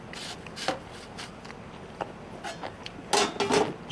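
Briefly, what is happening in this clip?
Metal sheet pan and tongs clattering and scraping as the pan is slid back into a charcoal pizza oven. A series of light clicks and scrapes.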